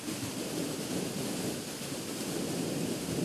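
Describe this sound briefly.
Thunderstorm rumble.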